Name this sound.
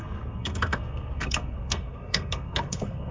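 draining oil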